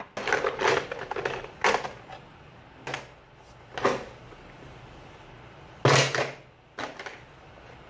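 Handling noise close to the microphone: a dense run of scraping, crunching rubs early on, then single sharp knocks every second or so, the loudest about two-thirds of the way through.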